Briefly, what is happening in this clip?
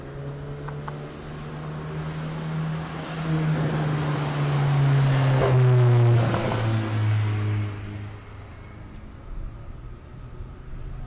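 KTM X-Bow race car driving past.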